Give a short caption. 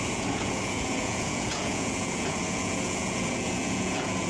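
Caterpillar hydraulic excavator's diesel engine running steadily as the bucket works through bamboo and brush.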